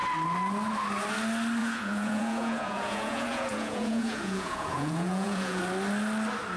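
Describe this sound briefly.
Infiniti G35 coupe's V6 revving hard while spinning donuts.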